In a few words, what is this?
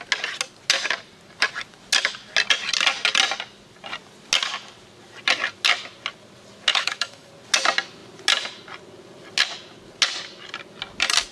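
deer antlers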